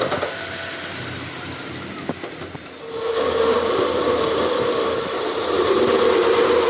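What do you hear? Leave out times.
Metal lathe facing the steel end of a truck axle flange, the cutting tool squealing against the metal over the running machine.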